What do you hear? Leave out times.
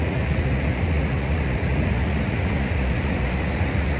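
Steady low rumbling background noise with a faint, constant high whine; no engine or other distinct event.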